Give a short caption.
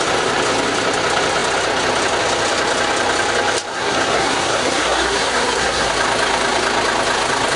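Straight-piped Cummins NHC-250 inline-six diesel in a 1965 White Freightliner cabover, heard from inside the cab running loud under way.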